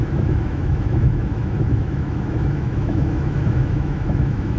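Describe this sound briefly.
Steady road noise inside a car's cabin at highway speed: engine and tyre rumble on a rain-wet interstate.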